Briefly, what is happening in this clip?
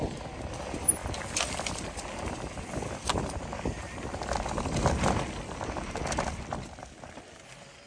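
Mountain bike riding down a dry dirt singletrack: tyres rolling over loose dirt, with wind rushing on the handlebar-mounted microphone and clicks and rattles from the bike over bumps.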